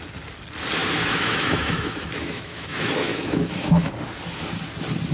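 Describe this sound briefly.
Gloved hands squeezing and kneading grout sponges in a thick, foamy paste of pine cleaner and Comet scouring powder.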